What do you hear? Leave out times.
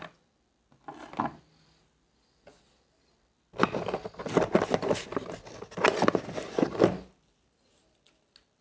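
A few short knocks and rustles of small parts being handled on a wooden table.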